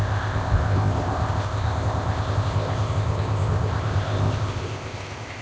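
Diesel engine of a trial competition truck running hard under load, a loud, steady, deep drone that falls away about four and a half seconds in.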